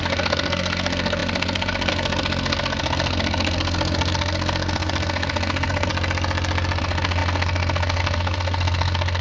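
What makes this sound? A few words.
diesel engine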